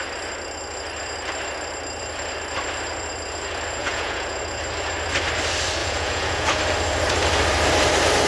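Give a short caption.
TEP70BS diesel locomotive approaching.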